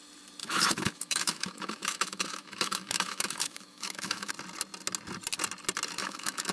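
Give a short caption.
Irregular scratchy clicks and rustles, like a camera rubbing against clothing, fill most of the stretch.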